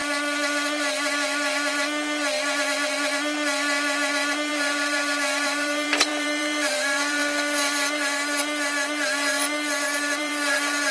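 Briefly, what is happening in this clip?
Record Power bench grinder running with a steady motor hum, a cast aluminium bronze piece held against its wheel.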